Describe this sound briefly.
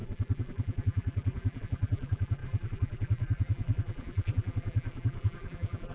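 Polaris ATV engine running as the quad is ridden along a dirt trail, a steady low putter of firing pulses.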